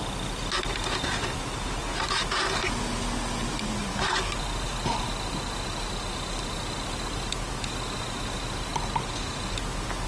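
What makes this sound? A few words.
whispering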